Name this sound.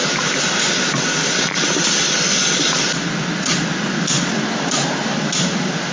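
fertilizer injector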